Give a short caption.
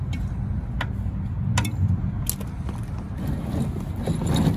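A few sharp metallic clicks and taps as the drain plug is tightened onto the skid steer's oil drain spout.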